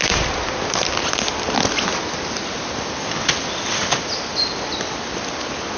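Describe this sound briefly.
Footsteps crunching over twigs and leaf litter on a forest floor.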